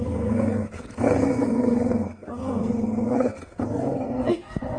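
Boxer dog growling in four long, low, drawn-out growls with short breaks between: a needy, attention-seeking grumble demanding more belly rubs.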